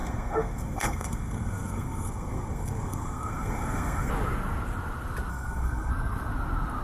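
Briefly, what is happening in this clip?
An emergency-vehicle siren wailing slowly down and up over a steady low street rumble.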